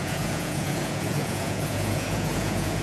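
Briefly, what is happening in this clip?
Small-block Chevy 383 stroker V8 (a 519 hp dyno build) running steadily at a constant speed on an engine dyno, with no rise or fall in revs.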